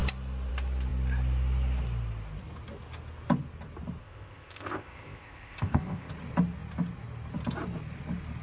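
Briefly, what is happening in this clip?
Long torque wrench ratcheting and clicking on the cylinder head bolts of a Jeep 4.0 inline-six as they are tightened in sequence, with scattered sharp metallic clicks.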